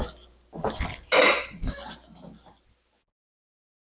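A metal spoon clinking against a ceramic coffee mug and being set down on the kitchen counter: a few short clinks and knocks, the loudest about one and a half seconds in. Then the sound cuts out completely.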